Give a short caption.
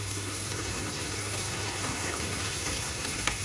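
Tomato sauce sizzling steadily in a frying pan over low heat.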